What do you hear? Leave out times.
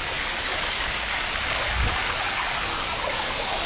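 Waterfall's falling water rushing steadily and loudly, close to the phone's microphone.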